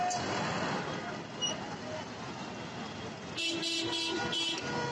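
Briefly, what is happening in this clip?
Busy street traffic noise with vehicle horns.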